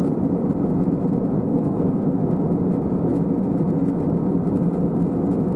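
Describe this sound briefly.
Cabin noise inside an Airbus A321-212 in flight, heard from a window seat over the wing: the CFM56 turbofan engines and the airflow past the fuselage make a steady low drone with no change.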